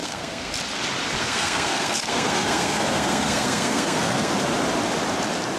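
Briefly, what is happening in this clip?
Surf breaking and washing up a steep pebble beach.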